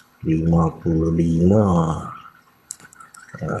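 Mostly a man's voice; in a pause about three seconds in, one light metallic click as the feeler gauge is handled against the cylinder liner.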